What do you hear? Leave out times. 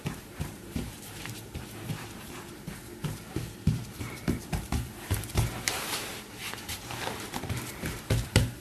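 Hands kneading and pressing soft cottage-cheese dough on a floured worktop.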